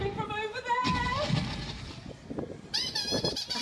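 A brief voice in the first second, then, about three seconds in, Sweep the glove puppet's squeaker voice: a run of very high, sharply rising squeaks.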